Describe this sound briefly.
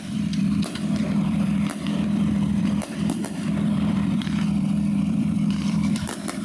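Aerial fireworks going off in a dense, continuous barrage of bangs and crackles, over a steady low drone.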